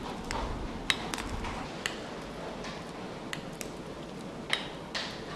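About a dozen light, irregular clicks and taps with a few soft rustles: gloved hands working a piping bag of whipped cream over a small glass cake stand that is turned by hand, the tip and stand knocking lightly.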